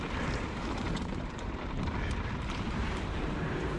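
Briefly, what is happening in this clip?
Loud, steady wind buffeting on the microphone of a mountain bike rider's action camera, mixed with the rumble of the bike's tyres on a rough downhill trail. The noise dips for an instant a few times.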